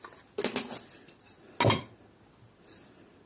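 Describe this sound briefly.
Kitchen utensils and dishes clinking and knocking: a metal spoon against bowls and containers while spices are added to raw mince.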